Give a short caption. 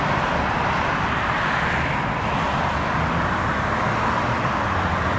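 Jet noise of airliners landing on final approach, mixed with steady road traffic.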